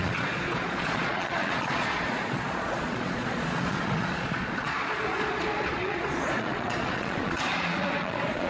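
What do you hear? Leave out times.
Ice hockey game in an indoor rink.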